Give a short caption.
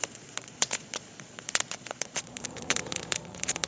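Wood campfire crackling, with many sharp pops and snaps.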